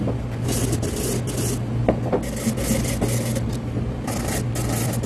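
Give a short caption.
Sandpaper rubbed by hand along the edges of a wooden box, breaking its sharp corners: faint, irregular rasping strokes with occasional light knocks as the box is handled, over a steady low hum.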